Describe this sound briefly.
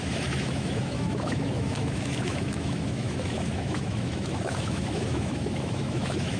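Harbour waterside ambience: a steady low rumble with faint light ticks scattered through it.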